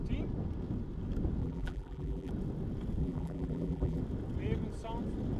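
Wind buffeting the microphone of a handlebar-mounted camera on a moving road bike, over the steady rumble of its tyres on rough asphalt. A few short rising chirps come in about five seconds in.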